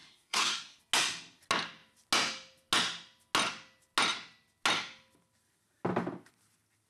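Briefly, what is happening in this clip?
A red-headed mallet hammering sheet metal clamped in a bench vise, bending it over a round form.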